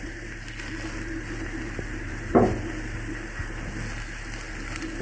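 Kuzhi paniyaram frying in oil in a paniyaram pan, a steady faint sizzle, while a wooden stick turns them over in the wells: a few light clicks, then one louder knock about two and a half seconds in.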